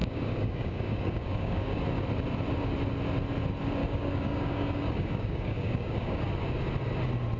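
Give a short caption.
Porsche Spec Boxster's flat-six engine at race pace heard inside the cabin, its pitch climbing and dropping as it accelerates, shifts and lifts for corners, over steady road and wind noise.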